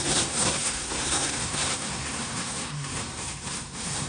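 Tissue paper and paper wrapping rustling and crinkling as a tissue-wrapped bundle of folded sweaters is lifted and wrapped, with a louder crinkle about a third of a second in.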